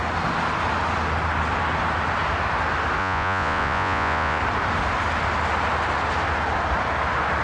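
Steady rush of highway traffic, with a low hum underneath.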